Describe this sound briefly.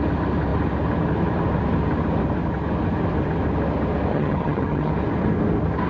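Steady road noise inside a car travelling at freeway speed: tyre and wind noise with the engine's drone.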